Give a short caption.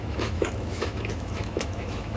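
Close-miked eating of a crispy Puringkle fried chicken drumstick.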